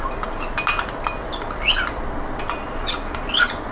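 Light clicks and scrapes of a spoon against a small bowl as saffron is spooned over rice in a cooking pot, with a few short high chirps, about two seconds in and again near the end.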